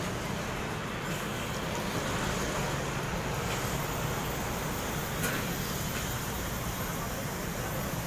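Steady road traffic noise from passing vehicles, with a single short knock about five seconds in.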